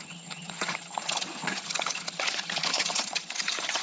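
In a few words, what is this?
footsteps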